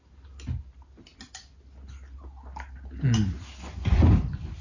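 Spoons clicking against soup bowls, with quiet chewing. A brief falling voice sound comes about three seconds in, and a loud short thump just after it.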